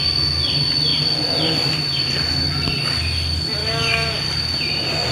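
A goat bleats once, a short pitched call about three and a half seconds in, over a steady high whine and repeated short, high, falling chirps.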